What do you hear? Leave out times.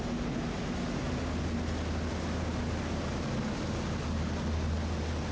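Vaporetto waterbus's diesel engine running steadily under way, with a steady rush of water.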